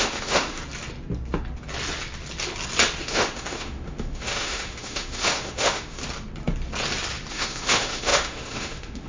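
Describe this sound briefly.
Foil wrappers of 2020 Panini Select NFL football card packs crinkling and tearing as the packs are ripped open by hand.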